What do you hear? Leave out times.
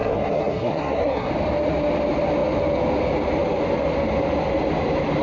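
Prague metro Line A train running in the tunnel: a steady rumble of wheels on rail under a motor whine that slowly falls in pitch as the train slows for the next station.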